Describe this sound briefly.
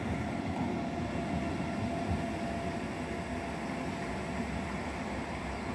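Renfe Alvia passenger train running past close along a station platform.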